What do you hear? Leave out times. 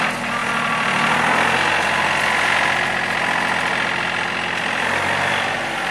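Diesel engine of a TYM T413 sub-compact tractor running steadily as the tractor drives across the paddock, dragging its grapple tines through the grass.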